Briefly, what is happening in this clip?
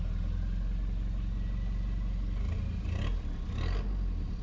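Nissan Terrano's diesel engine running with its exhaust disconnected under the car, so it sounds straight through the open pipe.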